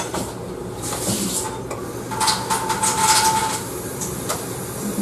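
Kitchen faucet running briefly into a glass measuring cup to add water to a flour gravy mix: a steady hiss with a faint tone for about a second and a half in the middle, with a few light clinks.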